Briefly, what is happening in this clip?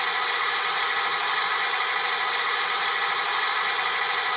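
Sound decoder in a Rapido SW1200RS model locomotive playing its diesel prime mover sound, running steadily at full throttle (notch 8), heard through the model's small speaker.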